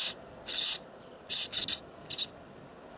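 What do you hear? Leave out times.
Nestling birds begging.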